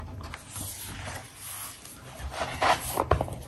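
Hardcover picture book being closed and slid across a wooden tabletop: faint rubbing and a few soft knocks, starting about halfway through.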